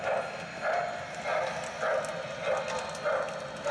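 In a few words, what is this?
model train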